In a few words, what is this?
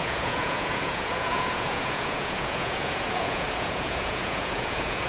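badminton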